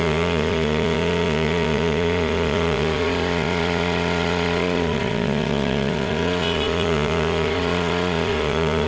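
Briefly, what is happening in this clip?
Honda Wave 125i's single-cylinder four-stroke engine held at high revs in a stationary burnout, the rear Shinko SR898 road tyre spinning on asphalt.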